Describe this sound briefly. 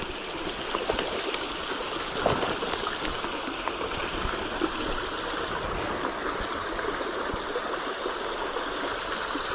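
Small woodland creek running steadily.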